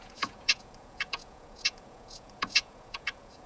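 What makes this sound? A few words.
clicks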